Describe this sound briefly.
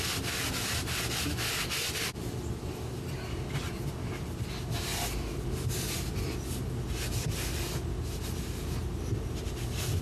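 A rag rubbing hard over a chalk-painted wooden dresser drawer, wiping the top coat off where Vaseline underneath keeps it from sticking, so the paint chips away.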